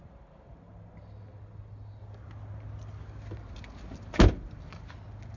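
Handling and movement noise around a Ford F-150 pickup's cab, with light clicks and a single loud door thud about four seconds in, over a low steady hum.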